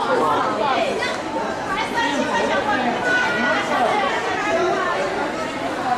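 Chatter of many people talking at once, overlapping voices with no single one standing out.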